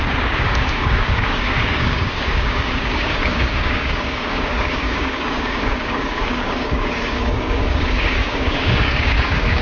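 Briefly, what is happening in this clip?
Wind buffeting a handlebar-mounted action camera's microphone, with the tyres of a moving mountain bike rolling on a dirt road underneath.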